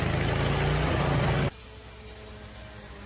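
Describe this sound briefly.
Garden tractor engines running under load across three cut-together clips.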